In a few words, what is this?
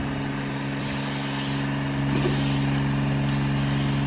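broom and shovel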